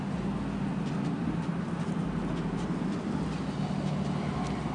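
Steady low hum of a motor vehicle, with a few faint clicks.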